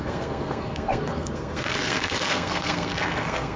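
A single short, sharp click about a second in, then a couple of seconds of rustling from something being handled.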